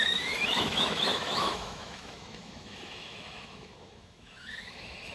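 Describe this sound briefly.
Arrma Granite 4x4 BLX RC monster truck's brushless motor on 3S, whining in repeated throttle bursts, its pitch rising and falling as the truck speeds up and slows, with quieter gaps between runs.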